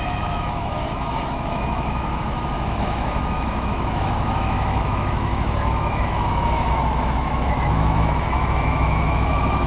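Fire truck driving slowly past with its engine running, the rumble growing louder toward the end, while a fainter siren rises and falls behind it.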